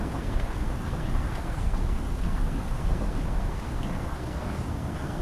Soundscapes > Nature
A small stream flows through Tenorio National Park in Costa Rica. The water bubbles pleasantly, and the wind blows through the trees. Recorded with an Olympus LS-14.